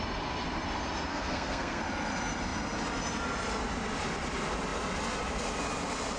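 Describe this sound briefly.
Boeing 757 jet engines running steadily as the airliner comes in on final approach to land.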